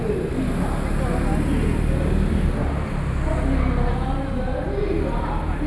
Yǒngfú St, Sanzhong District, New Taipei City - Traditional temple festivals
Sanzhong District, New Taipei City, Taiwan, 4 November 2012